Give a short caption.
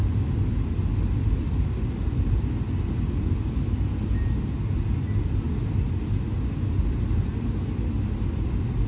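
Steady low rumble of a VIA Rail passenger train, heard on board, with no distinct events.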